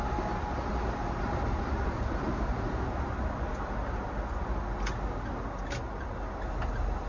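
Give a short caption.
2023 Mahindra Thar 4x4 automatic on the move.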